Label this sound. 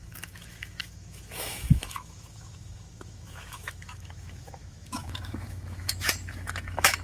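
rifle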